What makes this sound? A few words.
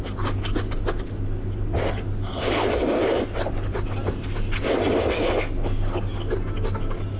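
noodle slurping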